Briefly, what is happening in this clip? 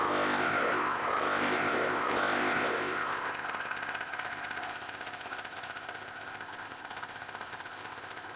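2011 Yamaha Cygnus X SR scooter's 125 cc single-cylinder four-stroke engine idling steadily.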